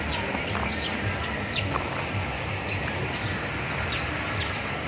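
Birds chirping: many short, high, falling chirps from several birds, over a steady low outdoor rumble.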